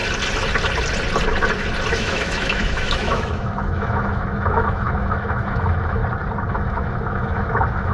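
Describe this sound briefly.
Wash water sloshing and splashing inside a Gorenje WA 65205 washing machine drum as it tumbles, heard from inside the drum, over a steady low hum.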